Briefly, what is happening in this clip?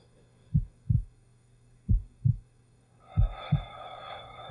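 Heartbeat beating in a steady lub-dub rhythm over a low steady hum.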